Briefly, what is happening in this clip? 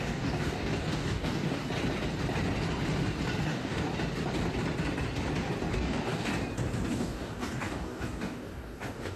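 New Jersey Transit Multilevel push-pull train sounding two short horn blasts from its cab car as it approaches.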